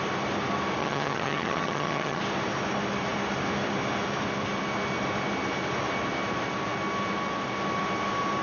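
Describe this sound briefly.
Loud, steady ship's engine-room machinery noise: a dense hum with a high whine held on one pitch.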